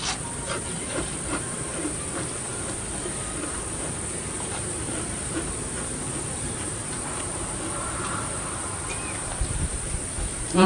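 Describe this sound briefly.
Loud, steady high-pitched drone of insects in a rice field.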